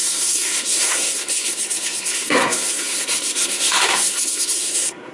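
Stiff-bristled dish brush scrubbing the inside of a soapy wooden bowl: a fast, rough scratching with a few harder strokes, stopping abruptly near the end.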